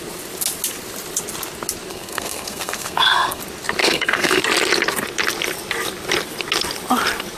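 Scattered sharp crackles and clicks, busiest about halfway through, from snails cooking in a clay pot over a wood fire and being stirred with a stick.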